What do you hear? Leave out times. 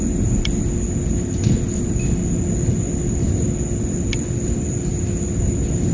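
Steady high-pitched insect chirring, such as crickets make, over a low outdoor hum. Three short sharp clicks stand out.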